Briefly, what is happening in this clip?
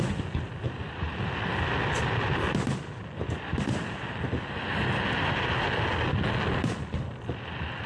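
Aerial fireworks shells bursting at close range.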